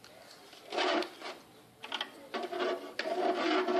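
Plastic wrestling action figures handled and pushed about in a toy ring, with a sharp burst about a second in and a run of uneven rubbing and scraping in the second half.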